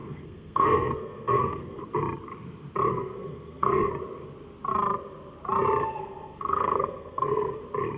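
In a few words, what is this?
fallow deer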